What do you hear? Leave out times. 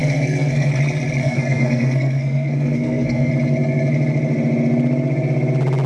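1966 Ford Mustang engine running through a Magnaflow exhaust, a steady loud drone.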